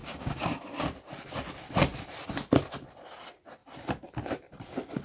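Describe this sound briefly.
Scissor blade slicing along the packing-tape seam of a cardboard box.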